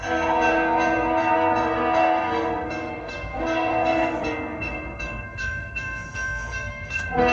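Approaching freight locomotive's air horn sounding for the grade crossing: a long blast, a shorter one, and another starting near the end. A crossing bell rings steadily underneath as the gates come down.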